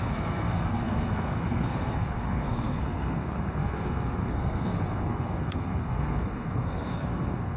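Crickets trilling steadily: one continuous high-pitched trill that drops out briefly a little before the middle and resumes. A single sharp click cuts through about five and a half seconds in.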